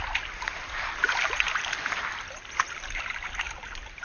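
Hands sloshing and groping through shallow muddy pond water to feel for fish, with small, scattered splashes and drips.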